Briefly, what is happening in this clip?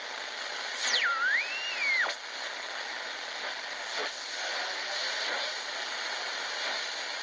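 Static hiss from the Tecsun GR-138's speaker as it is tuned between shortwave stations.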